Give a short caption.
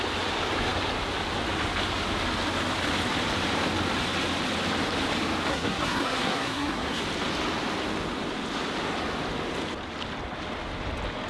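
Wind buffeting the microphone over the steady drone of a speedboat's engine, a Rinker 192 bowrider's Mercruiser 4.3-litre V6 sterndrive running at speed.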